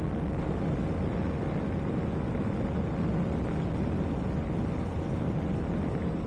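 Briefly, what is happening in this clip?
Steady rush of wind on the microphone over a KTM Duke 200's single-cylinder engine running flat out near its top speed.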